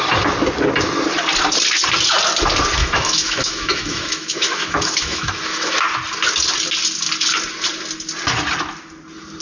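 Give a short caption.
Water splashing and dripping as mud is rinsed by hand out of a truck's wiring harness with water scooped from a bucket.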